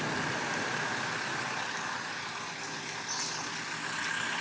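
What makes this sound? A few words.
ambient noise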